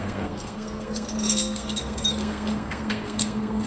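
Keys clinking and jingling for about a second as the ride-on mower's ignition key is handled, followed by a couple of short clicks near the end, over a steady low hum.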